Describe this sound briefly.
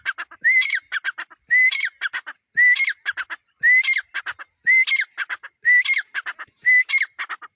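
Grey francolin (teetar) calling loudly.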